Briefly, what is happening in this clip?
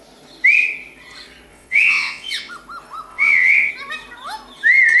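Parakeets whistling.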